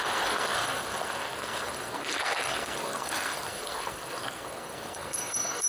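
Soft wash of river water along the bank, then near the end a fishing rod's bite indicator starts ringing as a fish takes the bait, getting louder right at the close.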